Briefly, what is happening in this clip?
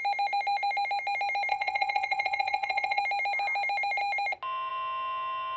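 Midland weather alert radio sounding its alert alarm.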